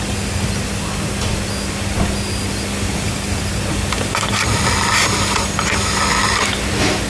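Handling noise from a handheld camera: a cluster of sharp clicks and short crackly rustles from about four to six seconds in, over a faint steady low hum.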